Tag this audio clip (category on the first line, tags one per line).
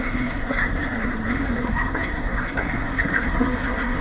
Soundscapes > Nature
phenological-recording
soundscape
weather-data
sound-installation
Dendrophone
natural-soundscape
nature
data-to-sound
modified-soundscape
alice-holt-forest
field-recording
raspberry-pi
artistic-intervention